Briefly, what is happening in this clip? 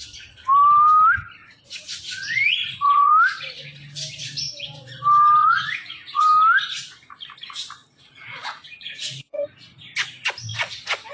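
Indian ringneck parakeets calling: quick high chirps and chatter.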